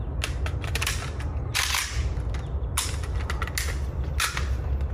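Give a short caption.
Irregular clicks and clacks from an AK-pattern rifle with fixed bayonet and sling being swung up and shouldered, its metal parts and sling hardware knocking as it moves. About a dozen short clicks over a steady low rumble.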